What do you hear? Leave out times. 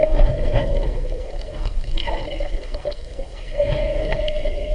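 Muffled underwater sound.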